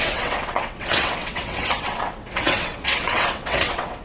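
Large spoon tossing frozen wild blueberries coated in sugar in a big mixing bowl: a run of irregular scraping, rustling strokes as the berries shift against the bowl.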